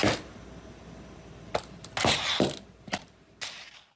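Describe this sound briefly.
A small ball knocking and clicking on a hard floor as a cat bats it about.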